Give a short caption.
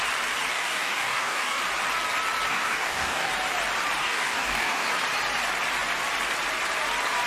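A large audience giving a standing ovation: steady clapping with scattered cheers.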